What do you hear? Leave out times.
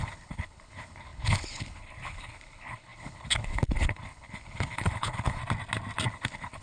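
Handling noise on a kayak.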